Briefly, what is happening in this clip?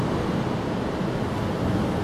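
Steady low rumble of distant vehicle noise.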